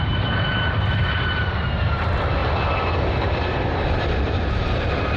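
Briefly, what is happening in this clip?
Boeing 757 airliner on final approach with its turbofan engines running: a steady deep rumble under a high whine of two tones.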